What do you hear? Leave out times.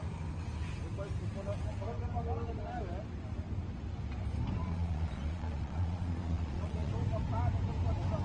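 A motorcycle engine idling close by, a steady low rumble, with unclear voices of people around and passing street traffic.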